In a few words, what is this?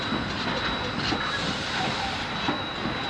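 steam locomotive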